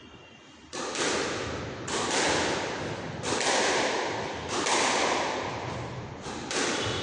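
A squash rally: the ball is smacked by rackets and off the front wall about once a second, each hit sharp and followed by the echo of the court. The hits begin after about a second of quiet.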